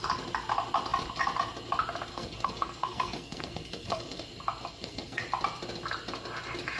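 Lid of a boiling pot rattling in quick, irregular clicks, a few to several a second.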